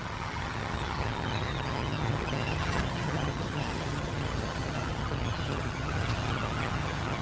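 Harbour ambience: a steady low wash of background noise with scattered bird calls.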